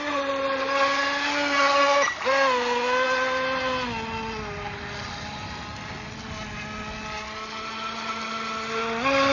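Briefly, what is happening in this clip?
Feilun FT012 RC racing boat's brushless motor whining at speed.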